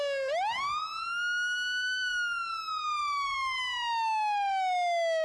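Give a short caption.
Fire truck siren wailing on its own, with no engine or traffic heard.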